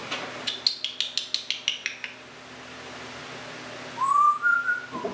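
Timneh African grey parrot making a quick run of about ten sharp clicks, then a short whistle that rises in two steps.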